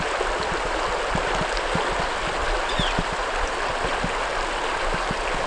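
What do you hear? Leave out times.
A mountain stream rushing steadily over rocks.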